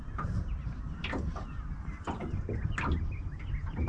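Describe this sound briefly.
Birds calling in short, irregular calls over a low rumble of wind on the microphone.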